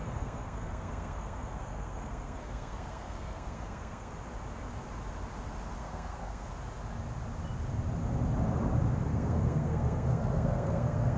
Birds singing, Fighter flight traveling through, The distant sound of traffic, Zoom H6 M/S
Taitung County, Taiwan, 17 January 2014